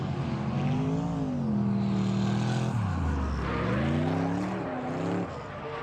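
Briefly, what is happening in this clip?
Drift car's engine revving up and down as it drifts, with tire squeal.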